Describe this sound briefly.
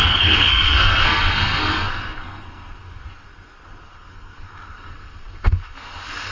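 Wind buffeting a kiteboarder's action-camera microphone.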